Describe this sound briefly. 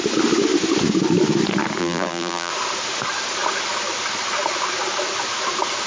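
Swimming-pool water heard through an underwater camera: sloshing and gurgling with many knocks and clicks as a swimmer moves.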